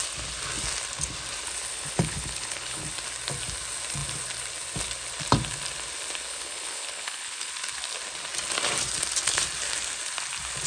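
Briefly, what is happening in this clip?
Raw rice with sliced sausage and chopped bell peppers, onion and celery sizzling in a stainless steel pot, stirred constantly with a wooden spoon that scrapes and clicks against the pot. The rice is being cooked dry before broth goes in and is kept moving so it does not burn.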